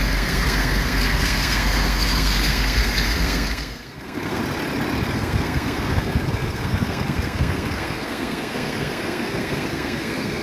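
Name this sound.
river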